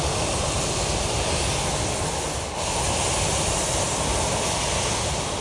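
Hot air balloon's propane burner firing one long, steady blast, a rushing roar.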